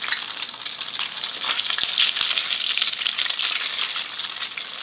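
A piece of unbattered fish deep-frying in about 200 °C oil in a small iron frying pan: a steady, dense crackling sizzle.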